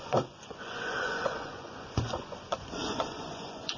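Cardboard LP record jackets being handled and slid out of a stack: a sharp click at the start, a soft sliding hiss, then a few light knocks and rustles.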